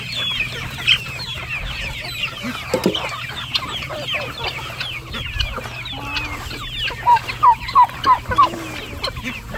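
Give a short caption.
A flock of young chickens and turkey poults peeping and clucking, many high chirps overlapping the whole time.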